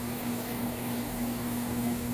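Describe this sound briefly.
Outdoor condensing unit running steadily: compressor hum with a strong steady pitch over the rush of the condenser fan. The unit is in cooling mode with a charging jacket over the top restricting outdoor airflow to hold up head pressure in cold weather.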